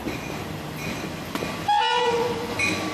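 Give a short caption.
Freight locomotive horn sounding three blasts.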